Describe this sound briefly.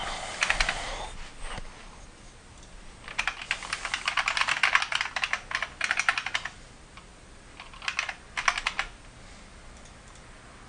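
Typing on a computer keyboard: bursts of rapid key clicks separated by pauses.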